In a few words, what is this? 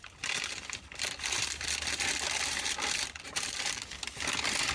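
food packaging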